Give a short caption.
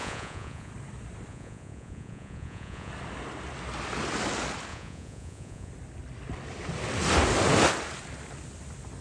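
Small sea waves washing onto a sandy beach, with a few louder surges as swells break and rush up the shore.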